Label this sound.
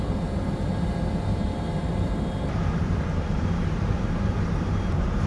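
machinery hum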